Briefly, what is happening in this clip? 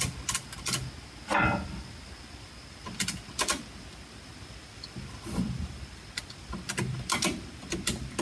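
Ratchet strap being cranked tight, its ratchet clicking in several quick runs of sharp clicks.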